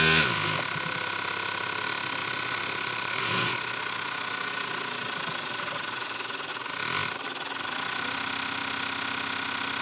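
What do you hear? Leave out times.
Baby Lock Enterprise ten-needle embroidery machine starting up and stitching satin-stitch lettering.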